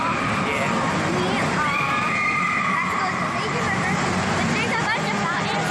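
Loud din of a crowd in an indoor waterpark: many voices at once with children's shrill shouts. One long high cry is held for about a second, starting about one and a half seconds in.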